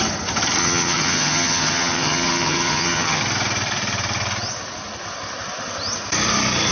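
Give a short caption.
Kawasaki Barako II 175 tricycle's single-cylinder four-stroke engine running loud and steady while riding.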